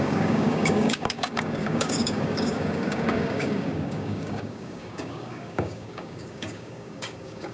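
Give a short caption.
Hydraulic press's pump unit starting suddenly and running steadily with a humming tone.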